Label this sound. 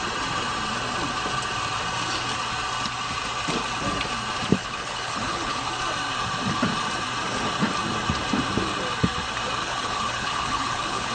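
motor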